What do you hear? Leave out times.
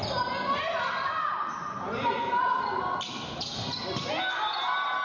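Volleyball play in a large sports hall: a ball bouncing on the floor and being struck, amid players' and spectators' voices calling out, with the hall's echo.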